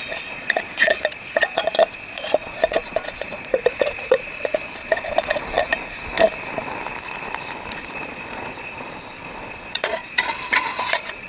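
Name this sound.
metal cup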